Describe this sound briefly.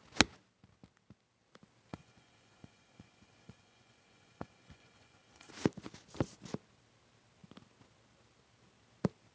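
Irregular light knocks and clicks of handling close to the microphone.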